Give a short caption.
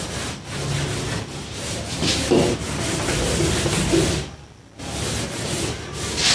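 A whiteboard being wiped clean of marker writing: faint, repeated rubbing strokes across the board's surface.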